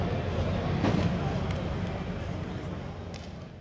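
Outdoor background voices over a low steady hum, with a couple of sharp knocks, fading out near the end.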